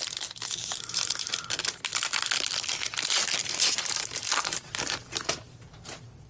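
Shiny foil trading-card pack wrapper being torn open and crinkled by hand, a dense crackle that stops about five seconds in.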